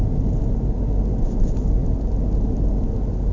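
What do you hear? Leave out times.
Car engine idling: a steady low rumble.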